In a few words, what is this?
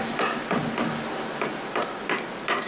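electric spark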